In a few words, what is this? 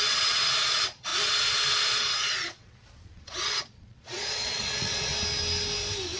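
cordless drill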